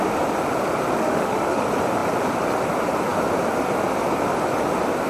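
Mountain river rushing over rocks in shallow rapids: a loud, steady rushing of water.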